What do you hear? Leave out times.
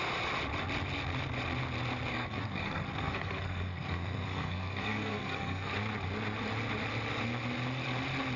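Flat-bottom V-drive race boat's inboard engine running hard at speed, heard from the stern over rushing water and wind.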